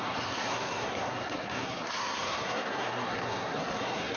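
Badminton rackets hitting a shuttlecock in a doubles rally: a quick series of sharp hits about half a second apart, with shoes moving on the court floor, in a reverberant sports hall.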